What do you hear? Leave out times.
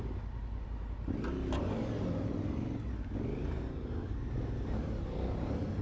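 Adventure motorcycle engine at low trail speed, the revs rising and falling over and over as the throttle is worked to get over fallen branches on the track.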